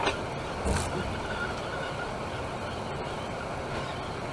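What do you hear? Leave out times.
Temsa Maraton coach cruising on a motorway: steady road and engine noise inside the moving bus.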